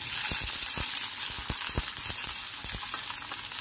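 Chopped onion going into hot oil with mustard seeds, cumin and garlic in a kadai: the sizzling jumps up sharply just after the start and keeps going, with scattered sharp clicks through it.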